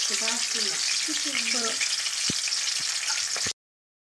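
Battered chicken deep-frying in hot oil in an iron wok: a steady, dense crackling sizzle, with a few light knocks in the second half. The sound cuts off suddenly near the end.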